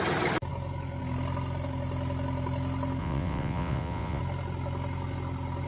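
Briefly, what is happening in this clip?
A vehicle engine running, edited in over the toys. It cuts abruptly several times between a loud, rough stretch and a steady low idling hum.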